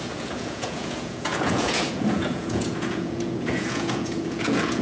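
Refrigerator-freezer being opened and shut: a knock about one and a half seconds in, a faint steady hum after it, and two more thuds near the end.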